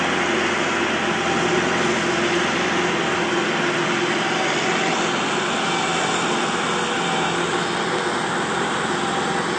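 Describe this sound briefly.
Steady engine drone of snow-hauling machinery running at constant speed, with a steady low hum.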